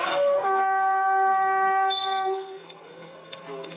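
Basketball scoreboard horn sounding one steady blast of about two seconds, starting just after the opening and cutting off.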